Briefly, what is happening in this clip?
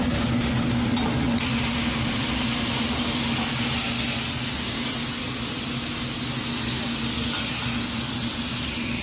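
Vegetables and noodles sizzling on a hot hibachi flat-top griddle.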